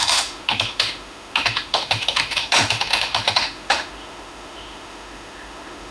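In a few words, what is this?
keyboard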